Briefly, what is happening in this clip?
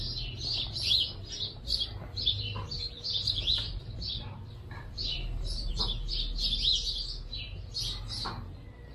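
Small birds chirping: a busy, continuous chorus of short high chirps.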